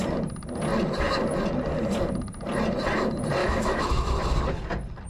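The 779-cubic-inch Waukesha straight-six of a 1952 Oren fire truck turning over and firing, running roughly with a heavy rumble that swells and dips about once a second. It dies away near the end.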